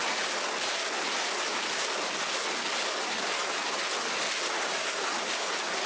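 Rockets launching one after another from a truck-mounted Thunderbolt-2000 multiple rocket launcher: a continuous, even rushing noise of rocket exhaust, with no break or separate bang between launches.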